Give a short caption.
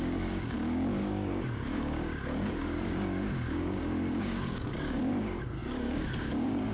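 A mountain bike being ridden on a trail: steady wind rumble on the microphone over tyre noise, with scattered clatter and knocks from the bike on rough ground.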